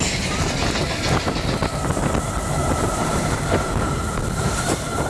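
Mine-train roller coaster running along its track: a dense rumble with rapid clattering from the wheels and wind rush. A steady high-pitched tone joins about a second in.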